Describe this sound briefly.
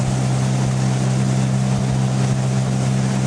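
Motorboat engine running steadily.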